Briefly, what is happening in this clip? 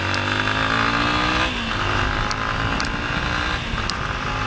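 Yamaha Lander 250's single-cylinder four-stroke engine heard from onboard while riding. It revs up and eases off several times as the bike accelerates and slows between corners, over a steady rush of wind noise.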